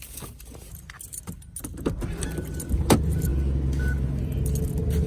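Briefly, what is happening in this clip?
Car keys jangling and clicking as the key is worked out of the ignition.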